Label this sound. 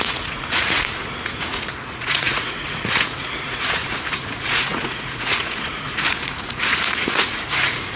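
footsteps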